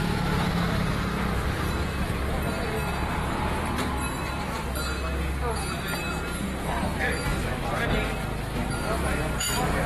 Zhongzheng Rd., 汐止區, .New Taipei City - Traditional markets